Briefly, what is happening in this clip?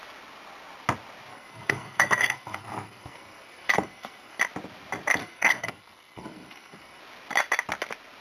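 A series of sharp metallic clinks and knocks as D-cell batteries are handled and slid into a Maglite's aluminum barrel.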